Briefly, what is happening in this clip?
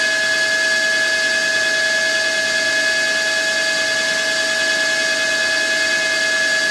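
Milling machine spindle running at high speed with a steady high-pitched gear and motor whine while a 3.2 mm twist drill bores bolt holes in an aluminium casting. A few faint clicks can be heard over it.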